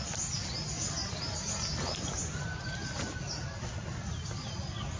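Birds chirping: many short, high-pitched chirps in quick succession, with a brief steady whistled note about halfway through. A few sharp clicks and a steady low rumble sit underneath.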